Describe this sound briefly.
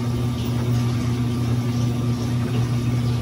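Steady low mechanical hum with a faint higher tone above it, running evenly throughout.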